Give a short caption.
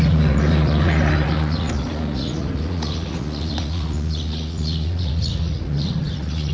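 Small birds chirping many times over a steady low mechanical hum.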